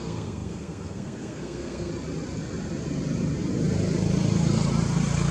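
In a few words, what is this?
traffic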